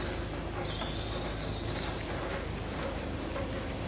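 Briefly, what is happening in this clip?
An insect trilling: two bursts of rapid, evenly spaced high-pitched pulses.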